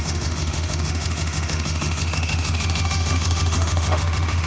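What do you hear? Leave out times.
1997 Ford F-250 pickup's engine running as the truck is driven off and brought back.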